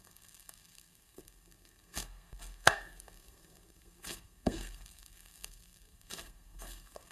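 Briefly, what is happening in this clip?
Cloud creme and jelly slime being handled.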